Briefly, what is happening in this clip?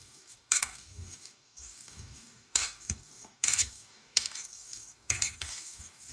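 Metal potato masher pressing boiled potatoes in a steel pan: soft mashing with irregular sharp clinks of the masher striking the pan's metal side and bottom.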